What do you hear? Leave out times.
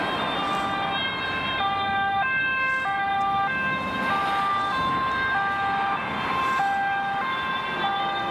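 Two-tone emergency-vehicle sirens sounding their alternating high-low notes over traffic noise.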